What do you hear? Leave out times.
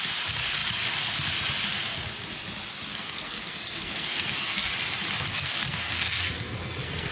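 N-gauge model trains, among them a KATO E257-2000 'Odoriko' set, running on the layout track: a steady rattling hiss of metal wheels on the rails. It swells and eases as trains pass close by.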